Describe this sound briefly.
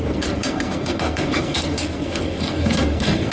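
Metal spatula scraping and tapping on a stainless steel cold plate as a rolled-ice-cream mix is chopped and spread thin.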